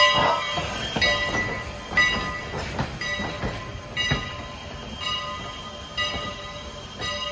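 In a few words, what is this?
locomotive bell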